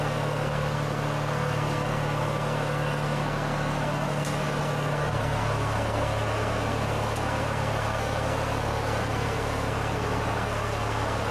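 Steady low mechanical hum of machinery running, its pitch stepping down about five and a half seconds in.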